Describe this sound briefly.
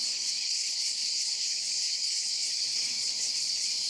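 Cicadas singing in a dense, steady, high-pitched chorus.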